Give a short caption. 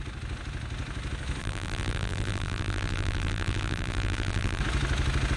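Motorcycle engine idling close by with a fast, even pulse.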